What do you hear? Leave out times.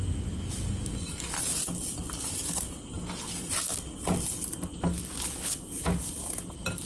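Plastic mixing bowl knocking and clicking lightly and irregularly against the surface beneath it as hands flip and round soft pizza dough inside it.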